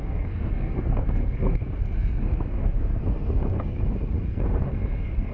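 Wind buffeting the microphone in strong gusts, over a steady low rumble, with a faint, steady high whine underneath.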